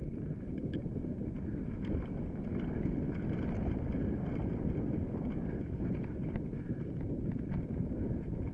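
Mountain bike riding a rough dirt trail: a steady low rumble from the tyres and bike, with frequent small clicks and rattles from the bike over bumps.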